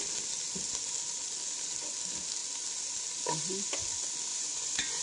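Chopped onion and garlic sizzling in hot oil in a pan, stirred with a wooden spatula, with a steady hiss and a few light knocks of the spatula against the pan. The onion has just gone in on top of the browned garlic.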